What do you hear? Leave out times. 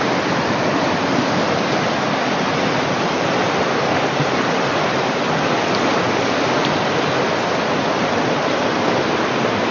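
River water pouring over the edge of a low concrete sill and churning as white water between logs: a steady rushing.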